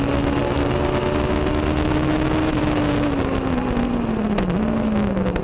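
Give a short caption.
Legend race car's Yamaha motorcycle engine, heard from on board at racing speed.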